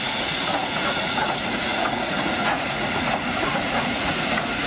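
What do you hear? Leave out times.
Victorian Railways K-class steam locomotive K163 moving slowly past, with a steady hiss of steam and irregular clicks and knocks from its running gear and wheels on the rails.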